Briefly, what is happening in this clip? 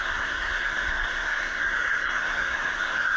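Water pouring over a small waterfall into a stream pool, heard through a camera held at the water surface: a steady rushing hiss.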